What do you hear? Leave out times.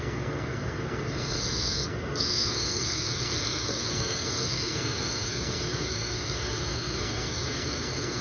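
Flat lap's motor humming under the steady hiss of an azeztulite stone being ground on the spinning wet lap disc.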